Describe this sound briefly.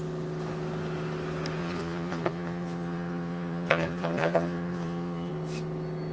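Appalam (papad) frying in a little hot oil in an iron kadai, with faint sizzling and light clinks of the ladle, over a steady electrical-sounding hum.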